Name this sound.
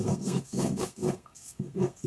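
pen on paper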